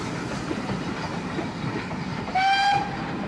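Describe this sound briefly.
GWR Small Prairie 2-6-2 tank engine No. 4555 and its coaches running past, a steady rumble and clatter of wheels on rail.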